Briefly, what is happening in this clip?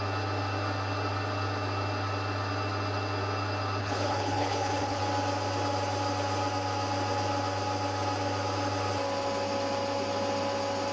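Warco GH-1330 gear-head lathe running at 460 RPM while taking a turning cut on a 4-inch metal bar: a steady motor hum under several steady whining tones.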